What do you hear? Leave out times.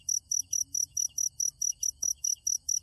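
Night insects chirping.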